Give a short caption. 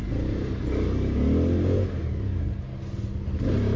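Small motorcycle engine running as it is ridden slowly, the revs rising and falling.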